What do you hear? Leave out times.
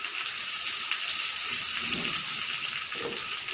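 Steady rain falling on a wet tiled courtyard and trees, with rainwater pouring off a roof edge and splashing onto the ground.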